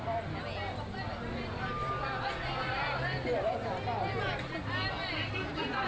Xinyi St., Wufeng Dist., Taichung City - vendors peddling
traditional market, traffic sound, vendors peddling, Binaural recordings, Sony PCM D100+ Soundman OKM II
Wufeng District, Taichung City, Taiwan